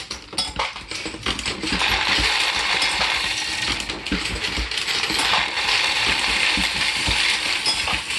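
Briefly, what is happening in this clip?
Copper-jacketed bullets clattering and clinking against one another in a 3D-printed bullet feeder bowl as its rotating collator plate churns them.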